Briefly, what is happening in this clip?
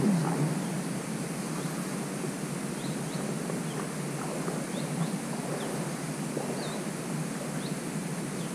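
Steady rural outdoor ambience: an even background hiss with scattered faint, short chirps.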